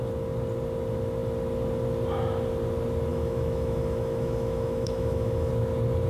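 Steady electrical hum with a clear, even pitch, and a single short click about two-thirds of the way through.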